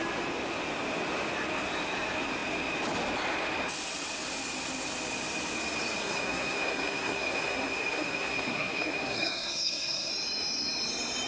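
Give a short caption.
Paris Métro MF01 (MF2000) steel-wheeled train running along the platform.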